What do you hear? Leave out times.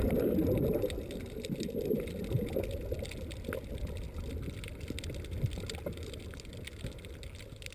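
Muffled underwater sound heard through a camera housing.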